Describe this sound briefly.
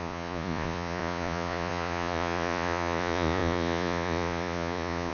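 Sea waves washing and breaking against a rocky shore.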